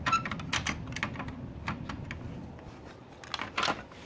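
Scattered light plastic clicks and taps as the Chevy Volt instrument cluster's circuit board is handled and fitted back onto its plastic housing, with a louder couple of clicks near the end.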